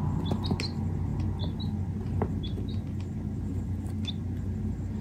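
Young chicks (Easter Egger and Starlight Green Egger pullets) peeping softly: about nine short, high peeps, several in quick pairs, over a steady low hum. A faint click comes about two and a half seconds in.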